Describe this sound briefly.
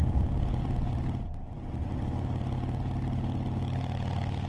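Vintage motorcycle engine running steadily.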